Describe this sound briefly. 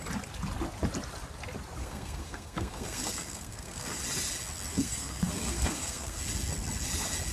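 Wind buffeting the microphone over water lapping against a small aluminium boat's hull, with a few light knocks on the boat.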